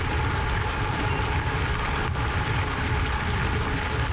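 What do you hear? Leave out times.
Wind rushing over the microphone of a moving bicycle, with the crunch and rumble of tyres rolling on a gravel road and a steady hum underneath.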